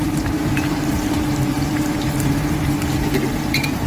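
Sliced onions frying in oil in a frying pan on a gas hob, a steady gentle sizzle with a few faint crackles near the end, over a constant low hum. The onions are being fried for beresta, crisp fried onions.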